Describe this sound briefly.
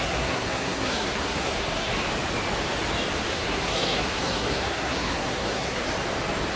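Many short high bird chirps scattered over a steady rushing noise.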